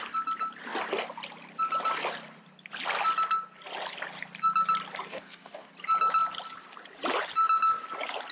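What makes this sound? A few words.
lapping waves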